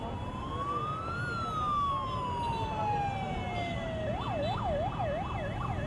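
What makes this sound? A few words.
siren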